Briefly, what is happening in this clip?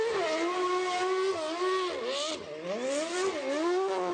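Ferrari Type 056 2.4-litre V8 of a Sauber C32 Formula 1 car held at high, steady revs while the rear tyres spin in a smoky burnout.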